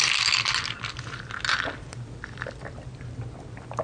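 Ice cubes stirred with a straw in a glass mason jar of iced chai: a short crunching rattle in the first second, then a few faint clinks.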